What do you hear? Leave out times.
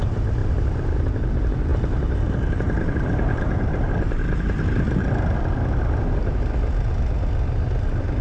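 Paramotor engine and propeller running steadily under loud wind rush on the microphone.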